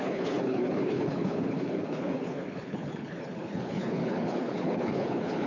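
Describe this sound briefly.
Freight train of covered wagons rolling past close by: a steady rumble of steel wheels on the rails with clickety-clack over the rail joints.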